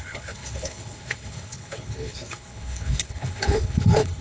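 A kitchen knife scraping scales off a whole fish: faint, irregular clicks and ticks.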